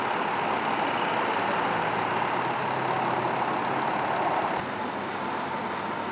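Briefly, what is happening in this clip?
Fire department ladder truck's diesel engine idling, with a steady whine over the running noise.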